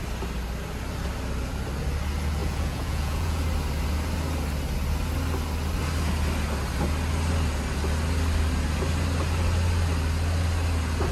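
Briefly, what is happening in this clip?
Engine and tyre noise of a car heard from inside the cabin while driving over a rough dirt road: a steady low drone.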